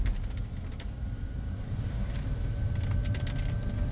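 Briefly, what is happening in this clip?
Inside a moving car's cabin on rain-soaked roads: a steady low rumble of engine and tyres on wet tarmac, with faint tones rising and falling as the speed changes.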